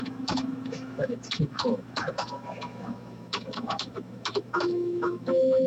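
Irregular clicking of typing on a computer keyboard, with a brief steady hum near the end.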